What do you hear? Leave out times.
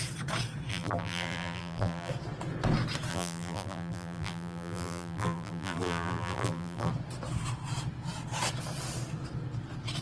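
Paper pages of a large book being turned and handled: repeated short rustles and soft flaps at irregular intervals.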